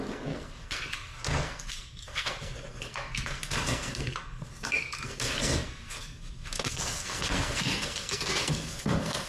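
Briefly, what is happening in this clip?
Cardboard shipping box being opened and unpacked by hand: scattered knocks and thunks of the box and flaps.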